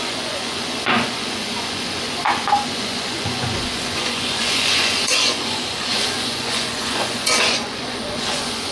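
A flat metal spatula stirring a drying mash of banana flower and potato in a metal kadai, with a faint steady sizzle. The spatula strikes the pan with about six sharp clinks, two of them close together.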